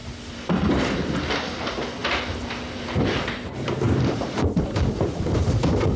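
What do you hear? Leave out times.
Irregular knocks and thumps of a person clambering up a flight of stairs.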